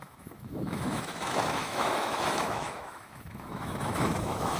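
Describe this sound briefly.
Skis carving turns down a snow piste.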